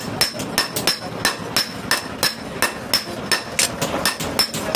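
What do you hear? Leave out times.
Hammer blows on a red-hot steel blade on an anvil: hand forging, a hand hammer and a striker's sledgehammer taking turns.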